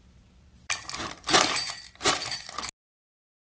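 A spoon scraping and clinking in a glass cup, three noisy strokes over about two seconds, then the sound cuts off abruptly.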